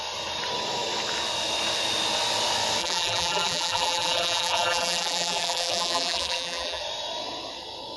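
Parrot AR.Drone quadcopter's four electric motors and propellers whining steadily in flight. The whine swells as the drone comes close, loudest about halfway through, then fades as it moves away.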